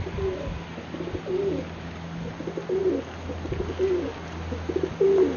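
Domestic pigeons cooing: a run of low, warbling coos, about one a second, from several birds.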